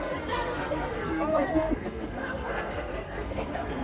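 Several people chatting close by, their voices overlapping in continuous conversation, over a steady low rumble.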